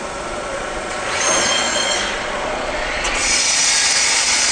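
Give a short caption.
2003 Haas SL-10 CNC lathe running a program: a steady machine hum with faint whining tones, broken by hissing bursts.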